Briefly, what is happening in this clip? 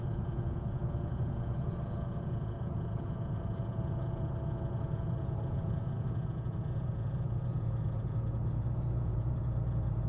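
MAN NG 313 articulated bus's six-cylinder diesel engine running while under way, its note rising slightly under load.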